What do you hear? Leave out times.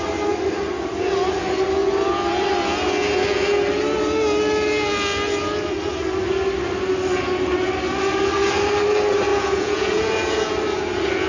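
A pack of lightning sprint cars racing on a dirt oval, their engines held at high revs. Together they make a steady, high-pitched engine note whose pitch wavers a little as the cars go round the track.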